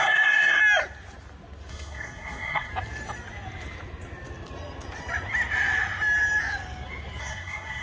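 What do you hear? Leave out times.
Gamefowl roosters crowing.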